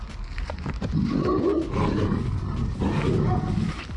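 A Central Asian Shepherd Dog (alabai) giving a low, rough rumbling growl in two stretches, starting about a second in.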